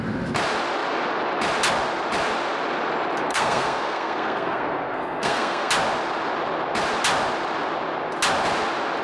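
9mm pistol shots from a Glock 19X with a Radian Ramjet Afterburner compensator, fired one at a time about a second or two apart, five louder reports in all. Each shot has a short ringing tail from the indoor range booth.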